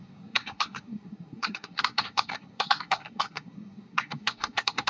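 Computer keyboard keys clicking as a short message is typed, in three runs of quick keystrokes with short pauses between them.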